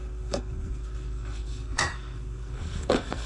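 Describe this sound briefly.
Metal spoon clinking and scraping against a stainless steel mixing bowl while stirring raw chicken pieces.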